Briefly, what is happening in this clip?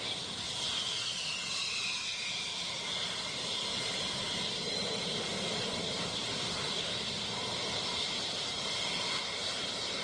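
USAF Thunderbirds F-16 jet engines running as the jets taxi, a steady loud rush with a high whine that falls in pitch a few times.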